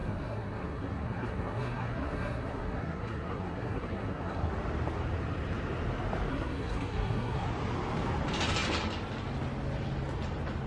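Steady outdoor traffic noise with a low rumble, as heard walking along a storefront, with a brief hiss about eight and a half seconds in.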